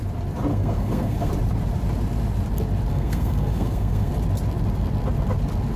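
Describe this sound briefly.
Truck engine and road noise inside the cab while driving through city traffic, steady and low, swelling several times as the truck pulls away and picks up speed.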